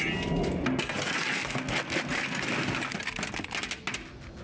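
Steel shovel scraping into a wheelbarrow load of broken concrete chunks, the rubble clattering and grinding as it is scooped up, easing off in the last second.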